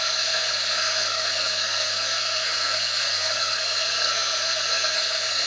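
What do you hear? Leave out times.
Mazzer Mini E flat-burr coffee grinder running steadily, with a low hum under its noise, as it grinds a programmed timed dose into an espresso portafilter.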